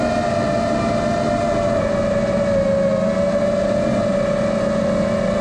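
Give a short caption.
Electric motors of a radio-controlled aircraft running at a steady pitch with a whine.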